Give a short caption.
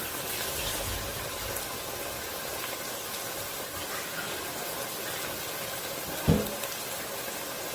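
Pork and vegetables simmering and sizzling in a pot on a gas burner: a steady, even bubbling hiss.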